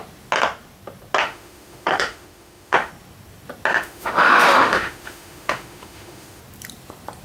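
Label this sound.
pop-it toy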